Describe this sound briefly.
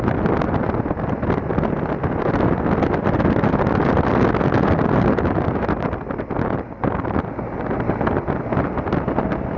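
Motorcycle riding along a road, heard mostly as wind buffeting the microphone with the engine running underneath.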